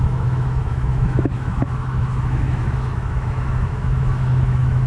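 Steady low hum of a running motor over a continuous background rush.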